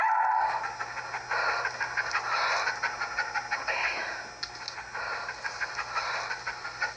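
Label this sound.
dog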